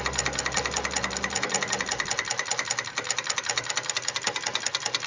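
A running machine with a rapid, even mechanical clatter, roughly a dozen ticks a second, like a small engine. A low hum under it cuts off about one and a half seconds in.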